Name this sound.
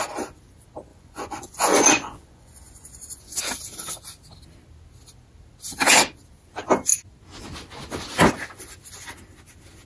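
jigsaw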